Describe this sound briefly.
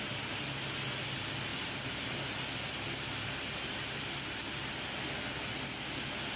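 Corrugated-board production line machinery running steadily: a constant low hum with an even high hiss over it.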